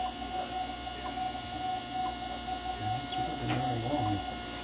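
Steady electrical hum with a constant high tone from running WWII vacuum-tube shipboard radio equipment, with a few faint clicks.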